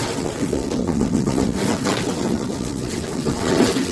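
Hands rubbing and rustling against the fabric of an inflated self-inflating sleeping mat while working at its valve, a faint, continuous scratchy sound.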